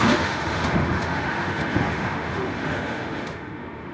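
A car bumping into a parked car: one sharp knock about a quarter second in, over steady outdoor street noise.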